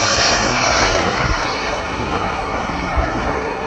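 Jet noise of a Boeing 767 airliner passing low on final approach to land: a steady rushing engine noise that slowly fades as it moves away.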